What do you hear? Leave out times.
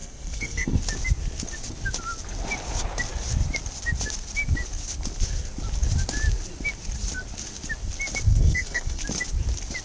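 Small birds chirping over and over in short, high chirps, with the thud of footsteps on pavement underneath.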